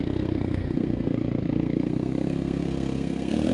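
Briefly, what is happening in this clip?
Pit bike engine running under way, pulling at steady revs.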